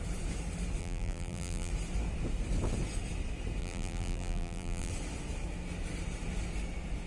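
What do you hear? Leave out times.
Container freight train passing close by at speed: a loud, steady rumble of steel wheels on rail, with a frequent clatter of wheels over rail joints.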